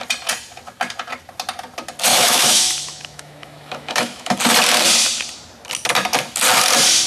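Plastic clicks and taps as a control board is pressed into place, then a DeWalt cordless driver runs in three short bursts of under a second each, driving the board's mounting bolts in.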